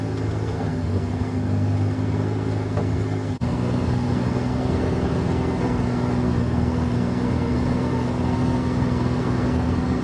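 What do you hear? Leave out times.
Kawasaki Mule Pro FXT utility vehicle's three-cylinder engine running at a steady speed under way, with tyre and gravel noise from the dirt trail, heard from inside the cab.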